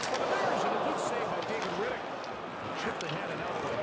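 Ice hockey game sound: steady arena crowd noise with a few sharp clacks of sticks and puck on the ice.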